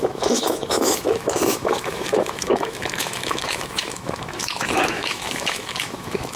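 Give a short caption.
Close-miked eating of sauce-braised chicken: wet chewing and biting as meat is torn from the bone, a steady run of sharp mouth clicks with louder spells of biting now and then.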